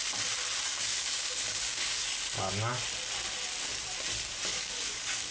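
Potato-and-egg omelette (tortilla española) sizzling steadily in oil in a frying pan. A slotted turner and a wooden spatula scrape and tap against the pan as they push the broken omelette back together.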